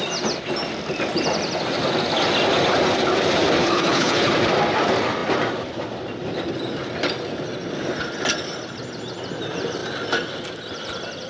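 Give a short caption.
Electric tram running on rails, its wheels clicking over the rail joints, with grinding and squealing from the wheels.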